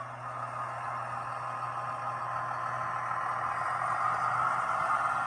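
Model London Underground train running through a station, making a steady whine over a low hum. The sound dips just after the start, then grows louder as the train passes.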